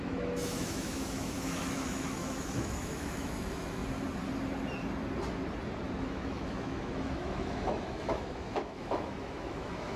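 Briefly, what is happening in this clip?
New York City subway train running with a steady rumble.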